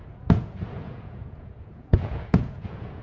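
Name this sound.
fireworks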